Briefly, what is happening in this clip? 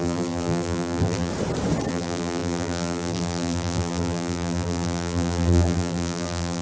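Steady rain falling on pavement.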